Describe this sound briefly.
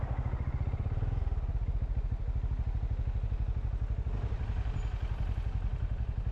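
Benelli Imperial 400's single-cylinder engine running under way as the bike slows into stopped traffic.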